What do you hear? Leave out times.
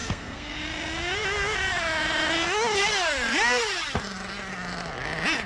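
1/8-scale nitro buggy's LRP .32 (5.2cc) nitro engine running hard, revving up and dropping back again and again with the throttle. The pitch wavers on the high runs, and several times it settles to a steady idle between bursts.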